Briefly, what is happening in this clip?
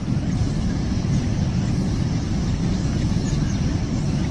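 Fast-flowing muddy floodwater rushing past: a steady, unbroken noise of torrent water, heaviest in the low end.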